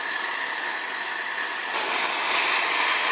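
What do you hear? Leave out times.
The homemade steam motorcycle's kerosene burner hisses steadily as it is relit after the wind blew it out. Faint clicks come first.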